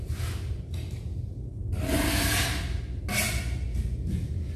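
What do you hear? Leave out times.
Short scraping strokes of a trowel working sand-and-cement mortar over a steady low hum.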